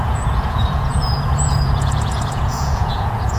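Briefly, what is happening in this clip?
Steady outdoor background noise with scattered short, high chirps and twitters from small birds, heard a few at a time.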